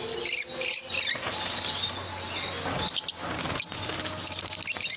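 Caged lovebirds chirping and chattering, with a rapid run of shrill calls near the end.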